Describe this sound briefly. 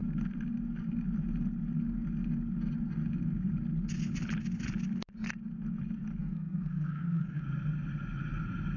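Steady wind rumble and tyre noise on a bike-mounted camera as a mountain bike rolls along an asphalt lane.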